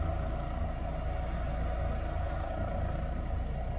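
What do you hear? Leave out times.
Air ambulance helicopter running on the ground during start-up with its rotor turning: a loud, steady whine over a low rumble.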